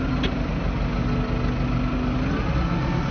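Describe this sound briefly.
New Holland TS-series tractor's diesel engine idling at about 730 rpm, heard from inside the cab.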